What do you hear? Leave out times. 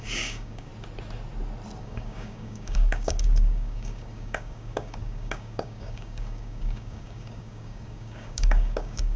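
Scattered clicks of a computer mouse and keyboard.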